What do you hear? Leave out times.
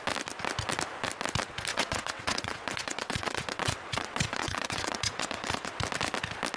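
Fireworks display: a rapid barrage of aerial shell bangs and crackling.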